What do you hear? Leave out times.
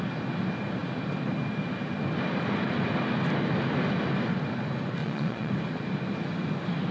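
Cabin noise of an E2 series Shinkansen train running along the line: a steady low rumble of wheels and running gear with faint high whining tones.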